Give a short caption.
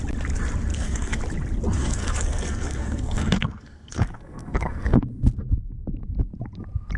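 Water splashing and wind on the microphone at the surface.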